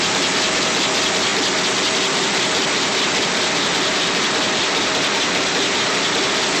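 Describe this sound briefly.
Web printing press running at speed: a loud, steady machine din with a couple of faint steady hums underneath.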